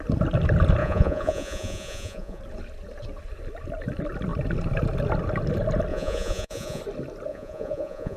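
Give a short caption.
Scuba diver breathing through a regulator underwater.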